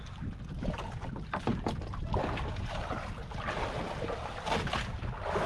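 Water splashing and sloshing beside a small fishing boat as the net is hauled in, over a steady low rumble. There are a few sharp knocks, and the splashing is strongest about two and a half seconds in and again near the end.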